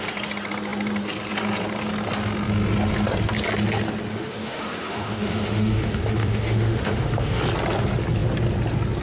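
Broken slabs of lake ice cracking, clinking and grinding as they are pushed against the ice edge, loudest about three seconds in and again near the end. Under it, the steady low hum of the icebreaker's engine.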